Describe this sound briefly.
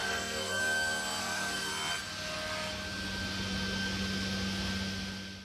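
Sliding-table circular saw ripping a rough-sawn solid-wood board lengthwise, trimming off the waney edge.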